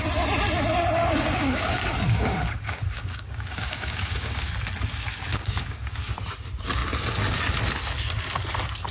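Tent fabric and mesh door rustling and crinkling as they are pulled aside, with scattered soft clicks over a low rumble. In the first two seconds or so there is a faint low pitched voice-like sound that drops in pitch as it ends.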